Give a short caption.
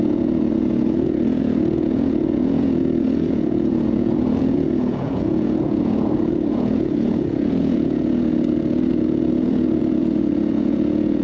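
KTM 500 EXC-F's single-cylinder four-stroke engine under way on trail.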